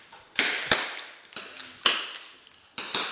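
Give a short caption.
Rapid, irregular .22 rimfire rifle shots from several benchrest shooters firing at once, sharp cracks that sometimes come in quick clusters, each with a short ringing tail under the covered firing line.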